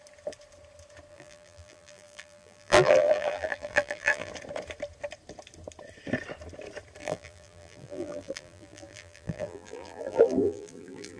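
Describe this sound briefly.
Underwater sound: a steady hum with faint scattered clicks.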